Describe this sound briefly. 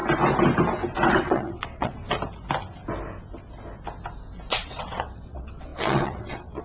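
Handling of a DVD case and its plastic packaging: crinkling plastic and scattered knocks and clicks of the case.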